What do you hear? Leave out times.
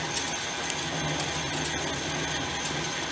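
Hardinge HLV toolroom lathe running steadily under power with its lead screw engaged for threading: an even hum of the motor and gear train with faint ticking.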